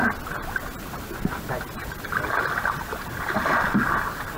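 Canoe paddles dipping and swishing through slow river water, soft and quiet, with a few short knocks, the sharpest near the end.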